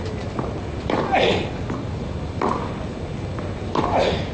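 Tennis ball struck by rackets in a baseline rally on clay: three sharp hits about a second and a half apart.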